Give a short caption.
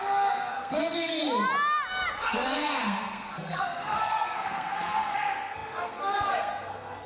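Basketball being dribbled on a court during a game, with players and spectators shouting out several drawn-out calls in a large covered hall.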